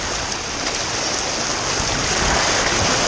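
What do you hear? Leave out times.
Waves washing and breaking against jetty rocks, with wind buffeting the microphone.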